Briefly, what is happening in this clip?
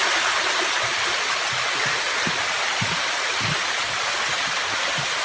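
Shallow forest creek running steadily over its rocky bed.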